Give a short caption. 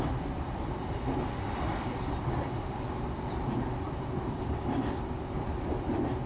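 Electric commuter train running at speed, heard from inside the carriage: a steady rumble of wheels on rails with occasional knocks.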